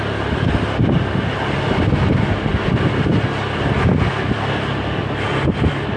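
A vehicle on the move: a steady low engine hum under wind buffeting the microphone in irregular gusts.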